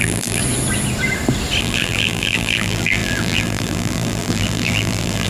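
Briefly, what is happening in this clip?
Birds chirping.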